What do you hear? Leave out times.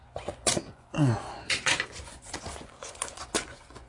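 Gloved hands opening a cardboard trading-card hanger box: scattered clicks, taps and scrapes of the knife and cardboard.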